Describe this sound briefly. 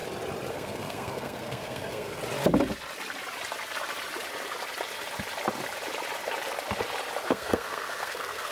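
Water running and pouring steadily through a water-powered rice pounder (monjolo).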